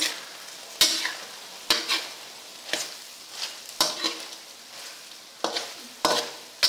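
Metal spatula scraping and clacking against a wok every second or so, at an irregular pace, while chopped frog meat with chillies sizzles steadily in hot oil.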